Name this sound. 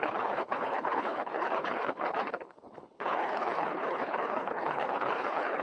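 wind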